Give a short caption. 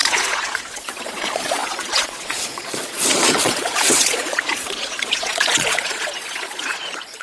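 Wooden kayak paddles dipping and pulling through river water.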